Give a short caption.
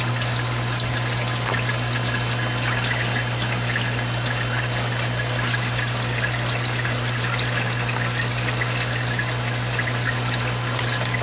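Water trickling and pouring steadily through a saltwater aquarium's refugium and sump, over a steady low hum, with a few faint clicks.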